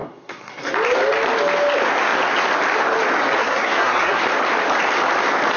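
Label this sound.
audience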